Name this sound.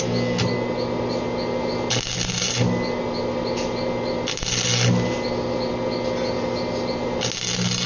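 arc welder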